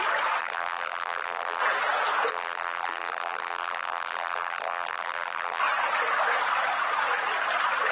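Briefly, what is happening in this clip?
A shallow stream flowing over gravel and stones, a faint, steady rush of water.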